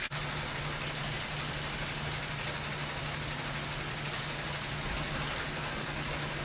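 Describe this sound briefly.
Hay elevator running steadily while bales go up into the hay mow.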